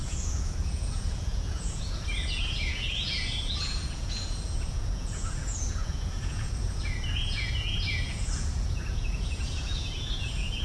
Palmyra Cove nature sounds july2021
Recorded in July 2021 in Palmyra Cove Nature Preserve, Palmyra, NJ, USA
field-recording, ambient, birds, ambiance